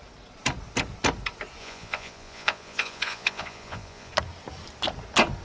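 Irregular metal clanks and knocks of a pry bar levering a stuck alternator off its mounts, the loudest near the end. The alternator is held by the steel mounting sleeves at its bolt holes, which tighten into it and make it hard to get out.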